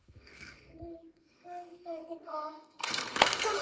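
A child speaking softly. About three seconds in, a loud, sudden rustling noise starts and runs on under the voice.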